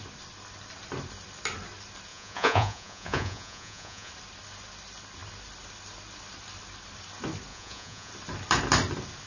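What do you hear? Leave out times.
Tomato sauce frying in a pan with a faint steady sizzle, broken by sharp clicks and knocks of cooking utensils against a metal pot and its lid.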